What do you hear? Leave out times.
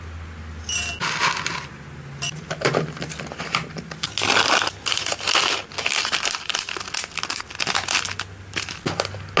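Clear plastic zip-lock bags crinkling in the hands as they are filled with dried herbs and hamster snacks, in many short rustles and crinkles.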